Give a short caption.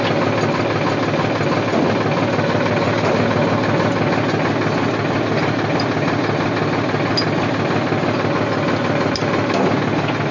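Tractor diesel engine idling steadily.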